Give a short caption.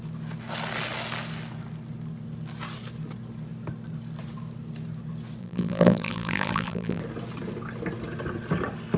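Soap-soaked sponges being squeezed in thick suds.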